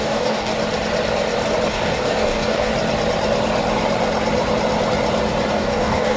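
A steady mechanical hum of a small motor, with a faint low tone and no change in level.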